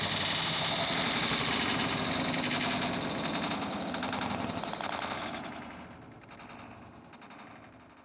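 Loud, rapid rattling noise made of fast repeated clicks, which fades away over the last few seconds.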